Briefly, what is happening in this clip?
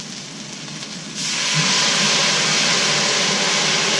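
Fried rice sizzling on a Blackstone steel flat-top griddle.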